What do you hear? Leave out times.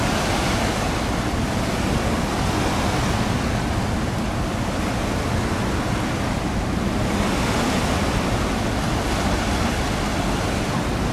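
Steady rush of sea water and wind, with wind buffeting the microphone.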